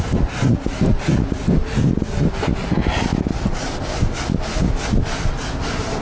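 A blackboard duster wiping chalk off a chalkboard, in quick back-and-forth strokes of about three a second.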